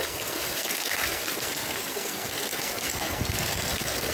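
Heavy rain pouring steadily: a dense, even hiss of rainfall.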